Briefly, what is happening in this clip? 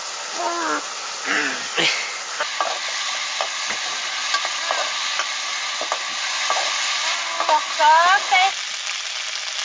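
Food sizzling and frying in a wok over a wood fire, with a metal ladle stirring and knocking against the pan in short, irregular ticks.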